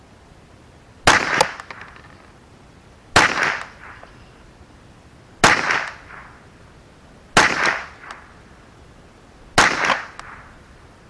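Ruger 10/22 semi-automatic rifle firing .22 LR at a slow, steady pace: five sharp shots about two seconds apart. Each shot is followed within about a third of a second by a fainter second crack.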